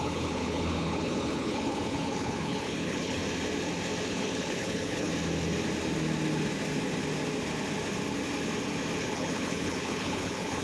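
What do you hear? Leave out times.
Wheat thresher running steadily while wheat straw is fed into it, a continuous mechanical drone with a steady whine riding over it.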